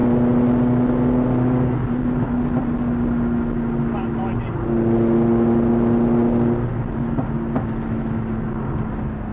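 Small car engine pulling along the road, heard from inside the cabin. Its note drops sharply right at the start, as at an upshift, then holds fairly steady, dips briefly about four and a half seconds in and drops again about six and a half seconds in.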